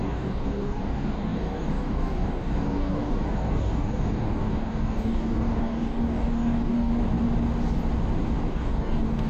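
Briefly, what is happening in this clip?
Cabin noise aboard a moving Solaris Urbino 9 LE battery-electric midibus: steady road and tyre rumble, with the electric drive's whine gliding up in pitch as the bus picks up speed, several times.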